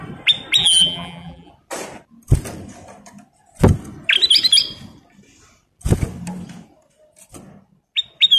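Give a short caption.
Ruby-throated bulbul (kutilang emas) giving short, clear whistled calls.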